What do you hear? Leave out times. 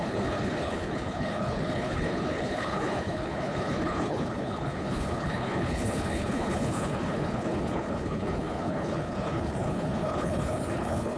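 Interior running noise of a Greater Anglia Class 317 electric multiple unit heard from inside the passenger saloon: a steady rumble of wheels on track with a steady hum of several tones on top.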